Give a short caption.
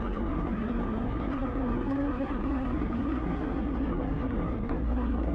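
Loud, unbroken road noise from a moving motorbike in heavy scooter traffic: wind rushing over the microphone and the steady hum of motorbike engines.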